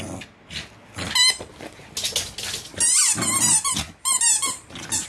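Squeaky dog toy squeaking in a handful of short, wavering squeaks as a bichon frise bites and chews it, the longest about three seconds in.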